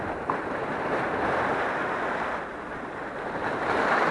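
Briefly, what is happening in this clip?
Sea waves breaking and washing over a flat rock shoreline.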